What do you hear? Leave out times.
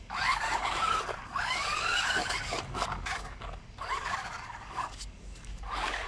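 Electric drive motors and gears of a toy RC stunt car whining in about five spurts, the pitch rising and falling as it speeds up and slows, with its tyres rolling on concrete.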